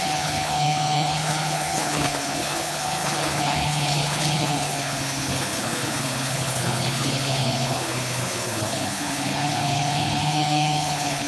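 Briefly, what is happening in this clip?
Several petrol brush cutters (string trimmers) running at once, their engine notes overlapping and wavering as they are throttled up and down.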